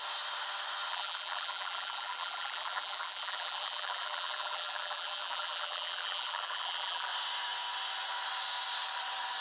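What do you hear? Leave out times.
Small ultralight single-seat helicopter hovering: its engine and rotor run steadily at constant power, with no change in pitch.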